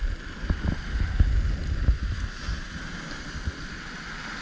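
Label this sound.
ocean waves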